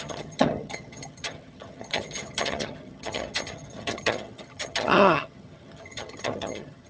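Metal clinking and rattling of a spinnerbait and its hook being worked free from a northern pike's mouth by hand, with light knocks on the aluminium canoe floor. A short vocal sound comes about four and a half seconds in.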